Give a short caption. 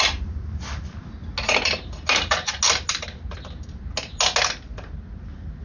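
Steel spanners clicking and clinking against the motorcycle's swing-arm chain-adjuster nuts as the tension nuts are tightened, in short single clicks and quick clusters of clicks.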